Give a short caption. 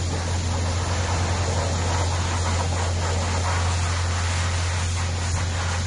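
High-pressure washer wand spraying water onto a muddy RC truck chassis: a steady, loud hiss of spray over a steady low hum.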